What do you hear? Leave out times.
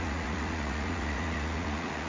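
Case wheel loader's diesel engine running steadily under load.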